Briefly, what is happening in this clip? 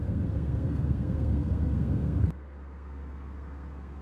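Jet airliner engine noise heard from inside the cabin.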